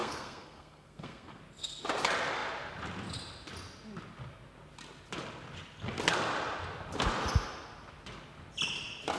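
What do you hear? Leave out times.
Squash rally.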